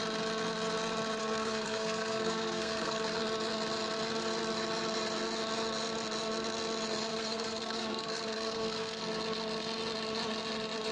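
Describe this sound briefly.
Automatic pipe inner-wall overlay welding machine at work: a steady hum with several steady tones from the machine, over the continuous hiss of the welding arc inside the pipe.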